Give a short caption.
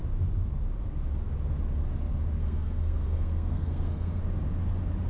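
A car driving along a road, its engine and tyre noise a steady low rumble.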